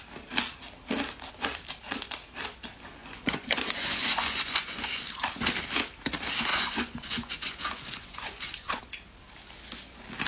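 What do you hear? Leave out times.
A person biting and chewing mouthfuls of shaved ice, heard close up as a dense run of sharp, crackling crunches.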